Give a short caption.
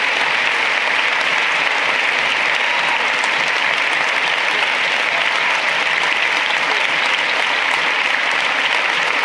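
Audience applauding in a long, steady round of clapping.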